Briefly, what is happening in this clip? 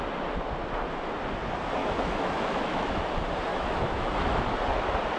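Steady wind rushing over the microphone, with a low gusty buffeting, over a constant hiss of surf on the shore.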